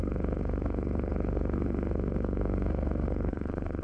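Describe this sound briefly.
A steady low buzzing hum with a fast flutter.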